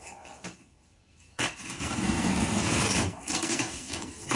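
Cardboard shipping box being opened by hand: packing tape pulled along the seam and the cardboard flaps rustled and worked loose, with scattered clicks and a sharp knock near the end. The sound drops out for about a second near the start before the handling starts again abruptly.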